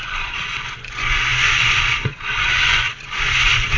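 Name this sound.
skis on snow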